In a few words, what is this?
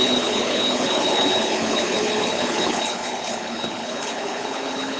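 vacuum cleaner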